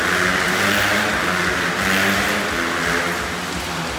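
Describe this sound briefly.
Motorcycle engines running steadily as the bikes circle inside a steel-mesh globe of death.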